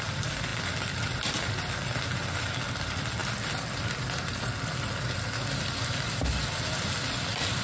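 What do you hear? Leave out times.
Chicken thigh sizzling in hot oil in a nonstick frying pan just after being flipped.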